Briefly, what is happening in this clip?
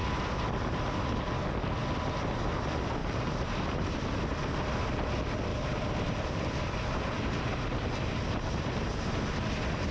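Steady wind rush on the microphone of a motorcycle-mounted camera, with the motorcycle's engine and tyre noise underneath, at highway speed.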